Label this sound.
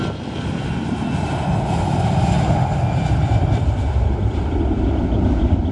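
airplane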